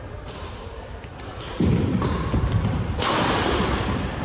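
Badminton rally: several sharp cracks of rackets striking the shuttlecock, the loudest about three seconds in, each echoing in a large hall. A heavy thud comes about two seconds in.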